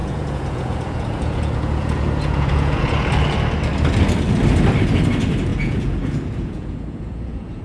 At level crossing, Birds, Train traveling through, The weather is very hot
Zoom H2n MS+XY